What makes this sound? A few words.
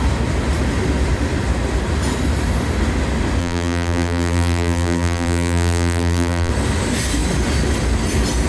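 freight train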